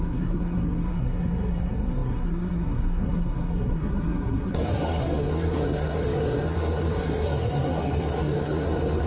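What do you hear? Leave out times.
Volvo excavator's diesel engine and hydraulics running steadily with a constant hum, heard from inside the operator's cab while the boom handles curbstones.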